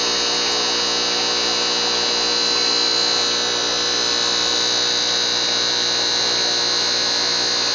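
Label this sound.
hum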